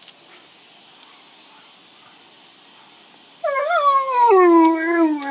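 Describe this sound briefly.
A husky howling along to an ice cream van's tune.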